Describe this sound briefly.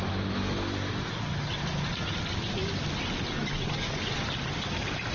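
Street food wok station: a steady sizzling hiss of frying.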